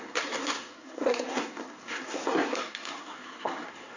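Cardboard mailing box being handled and opened: a run of short scrapes, rubs and taps of cardboard, spaced unevenly.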